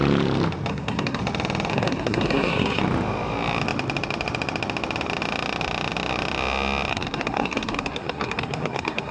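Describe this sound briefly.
Vehicle engine running under way.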